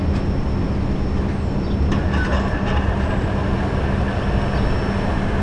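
Freight train of covered hopper cars rolling past on the rails: a steady rumble of steel wheels with scattered sharp clicks.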